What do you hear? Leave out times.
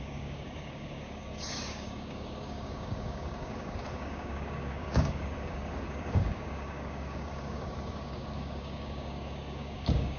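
Pierce tiller aerial ladder fire truck's diesel engine running as the truck pulls in and parks.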